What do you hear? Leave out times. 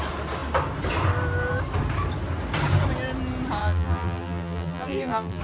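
Skyway gondola station machinery running with a steady low hum as a cabin comes through.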